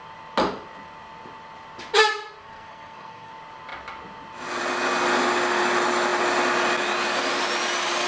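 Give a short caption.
Plunge router cutting a mortise in a beech bed post through a shop-made jig.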